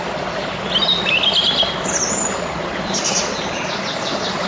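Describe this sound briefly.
Small rocky stream flowing steadily over low cascades, with songbirds chirping and trilling over the water.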